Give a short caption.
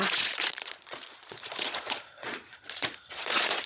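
Clear plastic packaging crinkling in irregular bursts as hands work it open.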